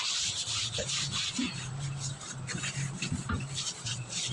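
Scouring sponge scrubbing the greasy, degreaser-sprayed underside of a kitchen range hood: a quick run of short, rough rubbing strokes, with a faint steady low hum behind them.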